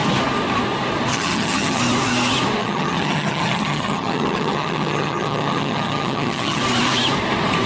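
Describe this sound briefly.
Wheeled forestry harvester working: its diesel engine runs steadily with a whine, and short hissing noises come again and again as the boom and harvester head move.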